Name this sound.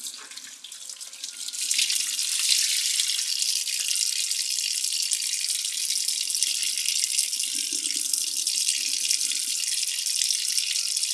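water tap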